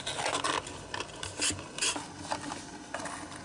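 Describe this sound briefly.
Thin printed cardboard box handled and folded by hand.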